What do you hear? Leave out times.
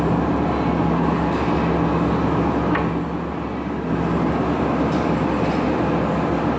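Steady noise of a machine running, with a constant low hum.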